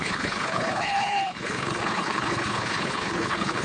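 Small engine of a walk-behind motor mower running steadily under mowing load. A person's short drawn-out call rises and falls about a second in.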